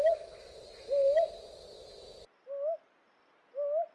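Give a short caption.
Brown hawk-owl (brown boobook) calling.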